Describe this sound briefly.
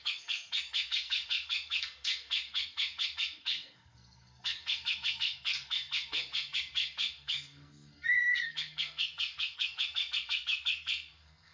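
Cucak jenggot (grey-cheeked bulbul) singing in long runs of fast, rapidly repeated notes.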